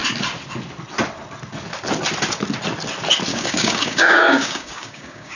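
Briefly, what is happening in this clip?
Chinese crested puppies at play, with a steady run of scuffling and clicking.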